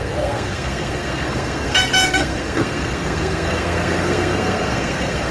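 A steady low rumble of car and road noise from inside a moving car with its window open. A vehicle horn sounds once, for about half a second, about two seconds in.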